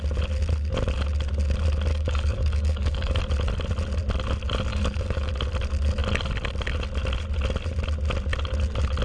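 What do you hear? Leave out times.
Steady low rumble of wind buffeting and tyre vibration picked up by a handlebar-mounted camera on a mountain bike riding a dirt track, with light rattling from the bike over bumps.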